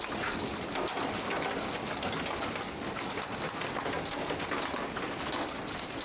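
Hail and rain pelting down: a steady dense crackle of small impacts.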